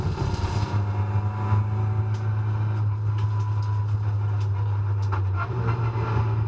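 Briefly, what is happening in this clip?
Renault Clio Cup race car's 1.3-litre turbocharged four-cylinder heard from inside the stripped cabin at racing speed: a loud steady drone.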